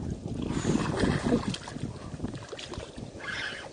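Wind noise on the microphone with light water splashing as a hooked largemouth bass is drawn through the shallows to the bank.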